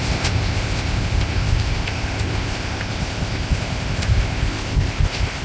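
Light rain falling on a wet road: a steady hiss with a few separate drop ticks and a low rumble underneath.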